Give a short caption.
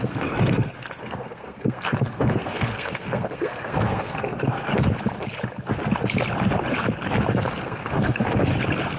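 Choppy waves slapping irregularly against an inflatable kayak's hull, with wind buffeting the microphone.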